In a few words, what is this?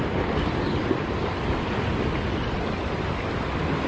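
surf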